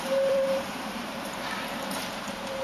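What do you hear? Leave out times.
Articulated tram's steel wheels squealing as it takes a tight curve: a steady high squeal that comes and goes in four stretches.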